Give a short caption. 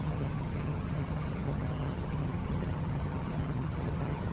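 Steady low rumble of city traffic.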